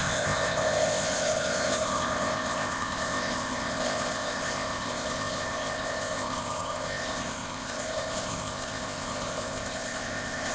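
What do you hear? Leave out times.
Small gasoline engine on a hydraulic log splitter running steadily, driving its hydraulic pump.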